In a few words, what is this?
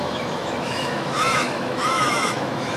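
raven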